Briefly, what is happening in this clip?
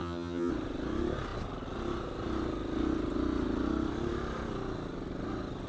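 Dirt bike engine running steadily at part throttle as the bike rides a trail, its pitch wavering a little with the throttle under a noisy rumble.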